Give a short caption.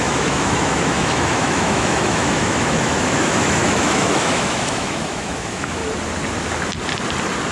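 Rough sea surf breaking and washing over a stony shore.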